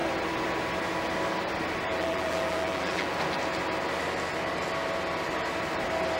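An R160 New York City subway train standing at the platform, its equipment and ventilation giving a steady hum with several whining tones, while its doors slide shut.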